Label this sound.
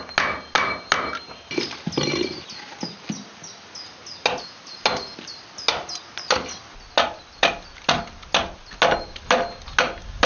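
wood chopping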